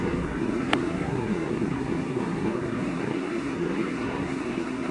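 Steady low motor hum with several fixed tones, with a single sharp click about a second in.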